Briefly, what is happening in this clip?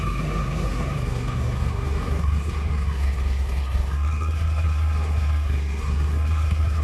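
Kohler CH730 25 hp V-twin engine of an Allis-Chalmers garden tractor running steadily under load while it powers a front-mounted Simplicity snowblower through deep snow. A steady high whine that wavers slightly in pitch sits over the engine's low rumble.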